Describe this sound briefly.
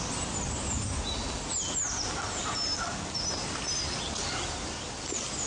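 Small songbirds singing and calling.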